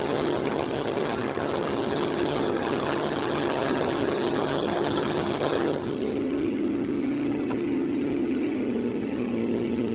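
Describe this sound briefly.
Motorboat engine running steadily under way, a steady hum with a few held tones.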